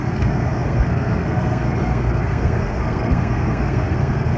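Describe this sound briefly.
Steady low hum and hiss of room ventilation or lab air handling, unchanging throughout, with no distinct pouring or handling sounds standing out above it.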